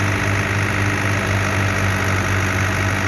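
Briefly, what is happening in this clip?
A tractor's diesel engine running steadily at an even speed, with a regular low pulsing beat.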